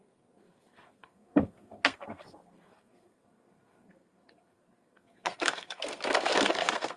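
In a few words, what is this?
plastic bag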